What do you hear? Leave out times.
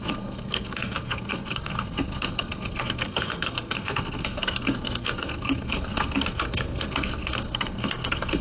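Continuous touch-typing at about 55 words a minute on a 1996 Compaq G80-11802LPAEU keyboard with well broken-in Cherry MX Brown switches and thin PBT keycaps: a rapid, unbroken stream of keystroke clacks.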